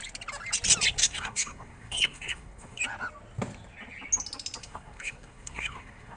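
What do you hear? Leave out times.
A mixed flock of cockatiels and budgerigars calling: bursts of quick chirps and harsh squawks, with quieter pauses in between.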